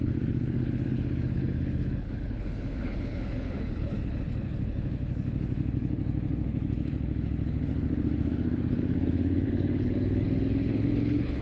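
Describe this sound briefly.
Triumph Scrambler 900's parallel-twin engine heard from the saddle while riding at speed, its note climbing under acceleration.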